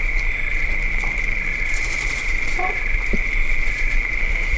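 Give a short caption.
A steady high-pitched electrical whine with a low hum underneath, from the recording itself; a cat's mittened paws on a glass tabletop make only a few faint soft taps.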